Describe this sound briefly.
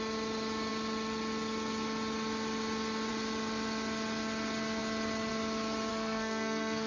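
Hydraulic power unit of a horizontal scrap metal baler running, a steady whining hum that holds an even pitch while the lid cylinder closes over the scrap.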